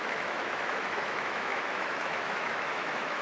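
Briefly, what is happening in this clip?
Football stadium crowd applauding steadily.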